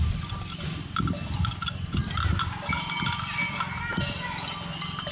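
A cow feeding on a bush close by: irregular low thuds and rustles of its browsing and steps, with short high chirps over them.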